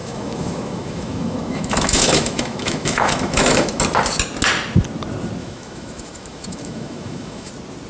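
Rustling and crackling from a Japanese white pine bonsai branch being handled and wired: needles and wire brush and scrape together for about three seconds, ending in a sharp click and a short low thump. Faint ticks of handling follow.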